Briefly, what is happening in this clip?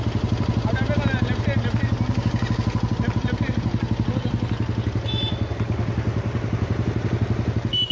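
Motorcycle engine running steadily close by while riding, with three short horn toots.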